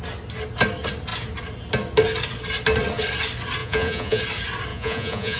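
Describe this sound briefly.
A long-handled metal spoon stirring a large stainless steel stockpot of soy milk as it comes to the boil, scraping along the pot with frequent light metal-on-metal clinks.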